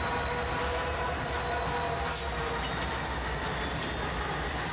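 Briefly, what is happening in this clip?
A Norfolk Southern EMD SD60E diesel-electric locomotive and its trailing units pass at close range. Their diesel engines make a steady loud rumble over the noise of the wheels on the rail.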